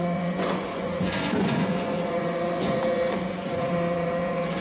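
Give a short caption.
Hydraulic aluminum-chip briquetting press running: the steady hum of its hydraulic power unit, with a lower drone that comes and goes as the press cycles. Several sharp metallic clanks sound from the press.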